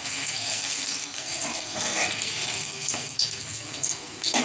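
Hot oil sizzling in a steel wok as fried bitter melon slices are scooped out with a metal spatula, with light scraping and a sharp clink of the spatula near the end.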